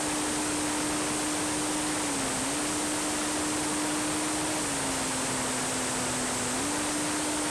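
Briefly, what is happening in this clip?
Electric motor and propeller of a Parkzone P-51 RC model plane heard from on board in flight: a steady hum under heavy wind rush on the microphone. The hum's pitch dips a few times.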